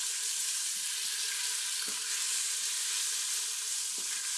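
Chicken pieces searing in hot olive oil in a Ninja Foodi's pot on the sear/sauté setting: a steady sizzle, with the spatula knocking softly in the pot about two and four seconds in.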